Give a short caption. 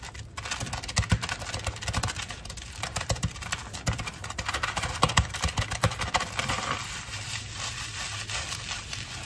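Fingers scrubbing a shampoo-lathered scalp.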